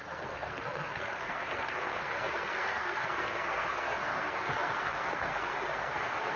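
Hornby OO gauge HST model train running along sectional track, its wheels and motor making a steady whirring rumble.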